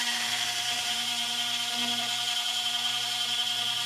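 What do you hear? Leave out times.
Dremel rotary tool on a flex shaft running at a steady high whine as a small bit grinds into hard plastic.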